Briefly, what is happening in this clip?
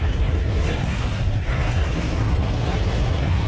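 Heavy wind buffeting on the microphone of a skier's body-worn camera during a fast downhill run: a steady, loud, deep rumble, with the skis scraping over the snow.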